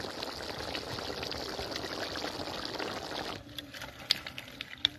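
Chicken curry bubbling steadily in a metal karahi. About three and a half seconds in, the bubbling gives way to the curry being scraped and poured out of the pan into a bowl with a metal spatula, with a few sharp clinks and scrapes.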